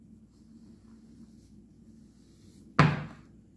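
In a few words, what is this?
baking dish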